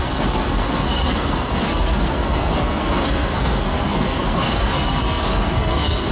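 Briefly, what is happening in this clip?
LNER Class 800 train rolling slowly out of the platform, its wheels squealing again and again in short high chirps on the curved track.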